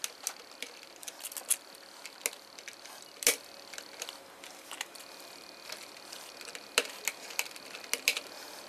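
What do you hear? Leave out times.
Irregular sharp clicks and scrapes of a hobby knife blade working against a model car as it prys out the small clear plastic headlight lenses.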